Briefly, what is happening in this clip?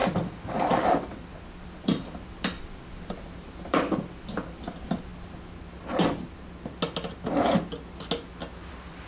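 Wrench tightening nuts and bolts on a poly dump cart's steel frame: scattered metal clicks and clinks.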